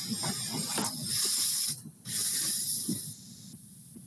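Loud hissing noise in two bursts, the second ending about three seconds in.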